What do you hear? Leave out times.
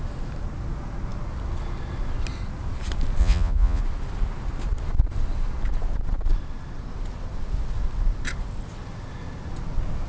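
Wind buffeting the microphone outdoors: a loud, gusty low rumble that swells and fades, with a few faint clicks.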